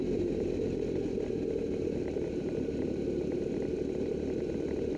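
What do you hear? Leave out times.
Triumph Tiger 1200's three-cylinder engine running at low revs as the motorcycle rides slowly down a narrow lane: a steady low rumble.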